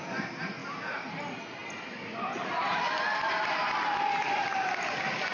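A basketball bouncing on a hardwood gym court, with voices calling out in the echoing gym; the sound gets louder about halfway through.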